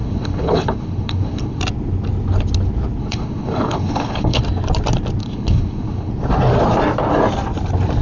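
Light clicks and knocks of a Shurflo RV water pump's plastic upper housing being handled and seated onto the pump, with a few sharp clicks and a brief rustle near the end.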